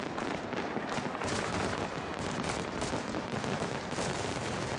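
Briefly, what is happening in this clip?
Fireworks display going off in a dense barrage: continuous crackling and popping of many shell bursts close together.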